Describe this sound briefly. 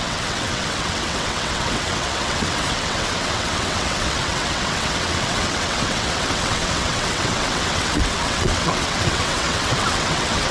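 Steady rushing of a mountain river and waterfall, slowly growing louder, with a few soft knocks now and then.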